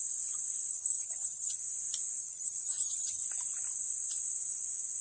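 Steady, high-pitched drone of an insect chorus, with a few faint short chirps around the middle.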